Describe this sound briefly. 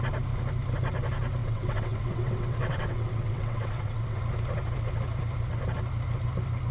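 The four-cylinder engine of a 1931 Ford Model A speedster running steadily as the car drives slowly.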